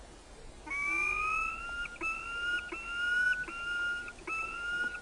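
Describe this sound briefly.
Peregrine falcon calling.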